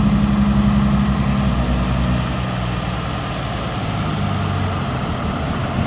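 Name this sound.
dump truck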